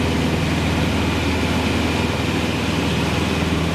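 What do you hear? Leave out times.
Cessna 150's four-cylinder Continental O-200 engine and propeller heard from inside the cabin in flight: a steady drone whose pitch shifts slightly now and then.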